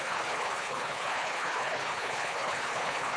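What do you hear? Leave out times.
Steady, even rush of flowing water, like a stream running over rocks.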